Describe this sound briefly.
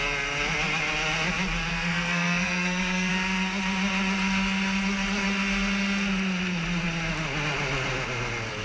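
Racing kart engine pulling away from a standstill and lapping, its pitch climbing as it accelerates and dipping and rising again through the corners.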